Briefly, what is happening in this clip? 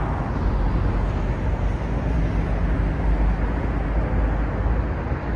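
Road traffic at a city intersection: a steady wash of passing vehicles.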